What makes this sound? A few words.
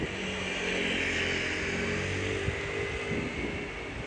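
engine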